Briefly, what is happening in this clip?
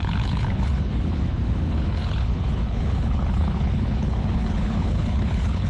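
Group of cruiser motorcycles riding along the road, heard from a bike-mounted camera.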